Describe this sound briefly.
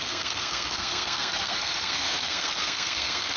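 Model trains running on plastic sectional track.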